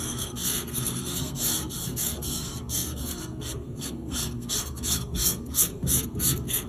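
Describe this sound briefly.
Fine tip of a Prismacolor art marker scratching over drawing paper in many short strokes, faint.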